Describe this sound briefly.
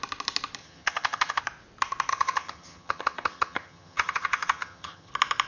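Typing on a Matrix Noah mechanical keyboard with Luminous switches, an aluminium plate and PBT keycaps.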